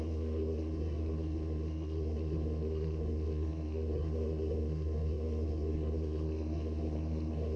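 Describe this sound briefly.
Cessna 172M Skyhawk's four-cylinder Lycoming engine and propeller running steadily in flight, a loud, even drone heard inside the cabin.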